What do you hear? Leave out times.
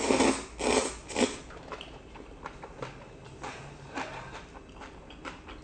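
Close-miked eating sounds: a person chewing and slurping thin wheat noodles with spicy stir-fried webfoot octopus and pork belly, with many small wet mouth clicks.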